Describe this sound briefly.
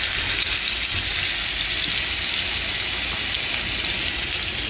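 Marinated tuna steaks sizzling in hot olive oil in a frying pan on high heat.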